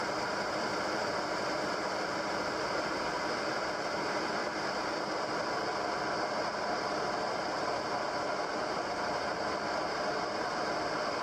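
Metal lathe running steadily, its four-jaw chuck spinning while a carbide turning tool takes a facing cut of about 15 thou, power-fed in toward the centre of the workpiece.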